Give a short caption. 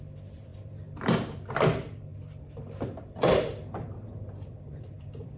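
Knocks and clicks from handling an electric coffee machine's lid and parts.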